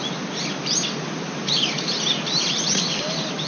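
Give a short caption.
Birds chirping and twittering, many short high calls overlapping one another over a steady outdoor hiss.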